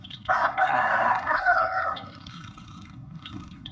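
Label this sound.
rooster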